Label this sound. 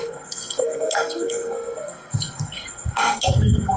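cutlery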